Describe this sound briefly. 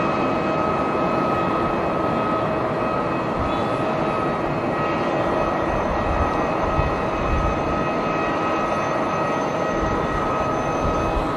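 Jet airliner engines running, a steady rushing noise with a high whine held at one pitch. Gusts of wind rumble low on the microphone.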